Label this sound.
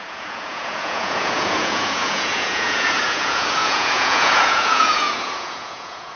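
electric train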